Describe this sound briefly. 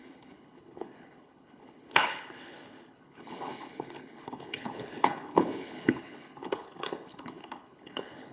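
Hands fitting small screws and plastic parts onto a scale model car's rear suspension.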